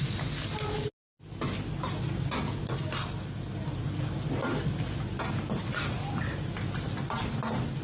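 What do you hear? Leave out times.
Chicken frying in a spiced onion-tomato masala in a steel kadai, sizzling while a spatula stirs it, with irregular scrapes and clicks against the pan.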